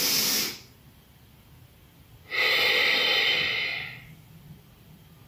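A woman breathing in time with slow arm circles: a short breath right at the start, then, after a pause, a longer breath lasting about two seconds.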